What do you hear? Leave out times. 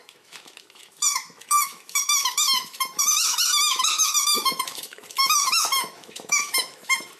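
Squeaky dog toy squeaking over and over as a pug x Jack Russell puppy bites and chews it, in quick runs of short high squeaks with brief pauses between.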